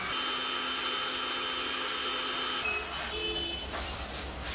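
Countertop electric blender's motor running at a steady pitch while blending a milkshake, stopping about three seconds in. A knock near the end.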